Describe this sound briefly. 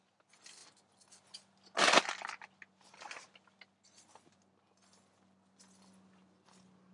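Scattered rustles and crunches of footsteps and brushing through dry straw mulch and greenhouse debris.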